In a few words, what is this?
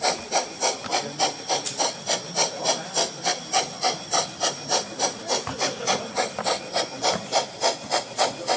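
model locomotive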